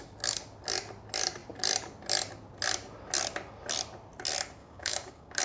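Hand socket ratchet clicking in a steady rhythm, about two strokes a second, tightening the mounting bolts of a mechanical fuel pump on a small-block Chevy 350.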